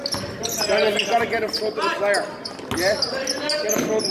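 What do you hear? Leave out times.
Basketball game in a gymnasium: a ball bouncing on the hardwood floor as it is dribbled and passed, with players' footfalls and shouts on court.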